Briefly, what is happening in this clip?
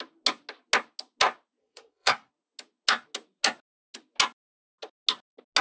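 Small magnetic balls clicking as slabs of them are snapped onto a magnet-ball block.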